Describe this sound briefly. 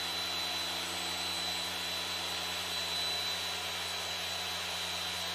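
Porter Cable 7424XP dual-action random-orbit polisher running steadily with its foam pad on car paint. The motor gives a constant whine with a thin high tone over a low hum.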